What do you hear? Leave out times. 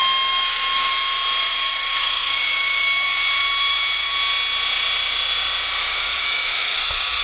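General Electric 9-inch DC electric motor (an early Bradley GTE motor with a steel end bell) running free with no load on 12 volts.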